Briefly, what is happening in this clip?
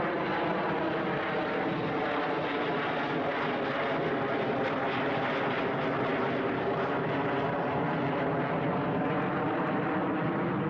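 Kawasaki C-1 transport's twin turbofan engines running loud and steady as the jet passes overhead. The noise carries a slowly sweeping, phasing whoosh that shifts in pitch as the aircraft moves.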